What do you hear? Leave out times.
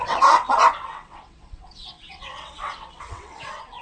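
Chickens clucking and cackling in quick, repeated calls.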